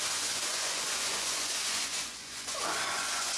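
Thin white plastic bags rustling and crinkling as they are pulled open by hand, with a short lull about two and a half seconds in.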